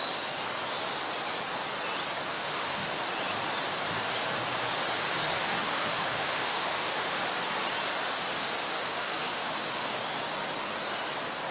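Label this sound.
ambient noise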